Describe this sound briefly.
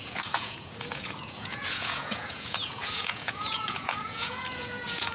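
Shattered tempered-glass screen protector being pried and peeled off a phone screen, the broken glass crackling and snapping in sharp, irregular clicks.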